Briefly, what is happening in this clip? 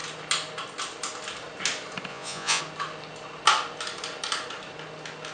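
Hard plastic clicks, snaps and light rattles of a Transformers action figure being handled and its parts moved during transformation. The clicks are scattered and irregular.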